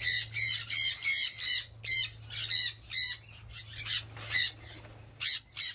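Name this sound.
parrot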